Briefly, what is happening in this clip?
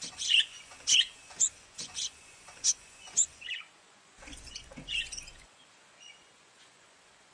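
Pet budgerigars chirping: many short, sharp, high chirps in quick clusters with short pauses between them.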